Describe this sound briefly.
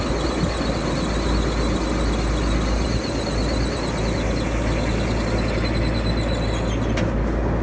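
Rice combine harvester with an Isuzu 6BG1 six-cylinder diesel running under load, its unloading auger pouring threshed rice into a truck bed.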